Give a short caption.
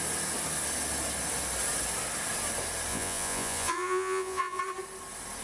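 A train standing with a steady low rumble and hissing.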